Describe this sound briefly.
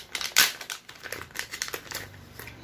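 Plastic packaging crinkling and crackling as a data cable and its cardboard insert are pulled from a plastic pouch.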